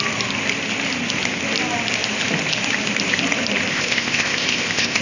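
A large audience making a rainstorm with their hands: a hiss of many hands, thick with scattered finger snaps and pats that sound like rain falling, building a little toward the end.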